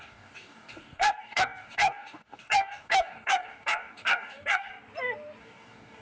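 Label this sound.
dog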